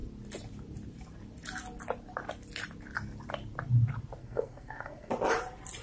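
Close-miked chewing of spicy fried instant noodles with rice: irregular wet mouth clicks and smacks. Near the end a fork knocks against the plate.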